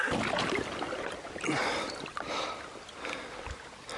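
River water splashing and sloshing as a large rainbow trout is held and lowered into the stream by hand for release, several splashes over the first few seconds, with low handling rumble on the microphone.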